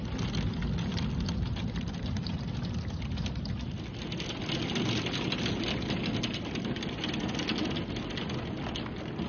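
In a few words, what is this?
rain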